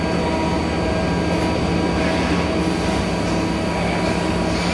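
Mazak Quick Turn 100 CNC lathe running in a machining cycle, its turret tool working a small part held in the spinning chuck. It gives a steady mechanical hum with a thin high whine over a noisy hiss.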